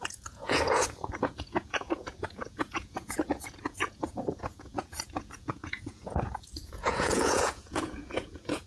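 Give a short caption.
A person chewing and crunching food, with dense rapid mouth clicks throughout.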